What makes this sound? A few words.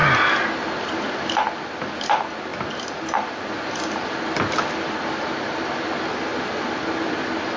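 hand tools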